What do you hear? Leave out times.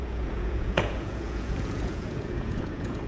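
Street traffic heard while moving along a town road: a steady low rumble of road noise.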